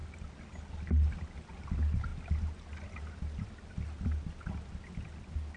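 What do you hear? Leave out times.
Small waves lapping and slapping against the hull of a kayak sailing slowly in light wind, in irregular slaps and low thuds.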